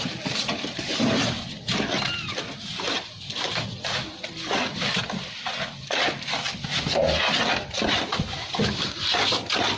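Steel plastering trowel scraping and smoothing wet cement mortar on a concrete surface, in short, irregular strokes.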